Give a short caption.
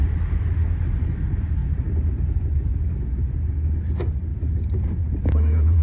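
A car's engine and tyres give a steady low rumble inside the cabin at highway speed.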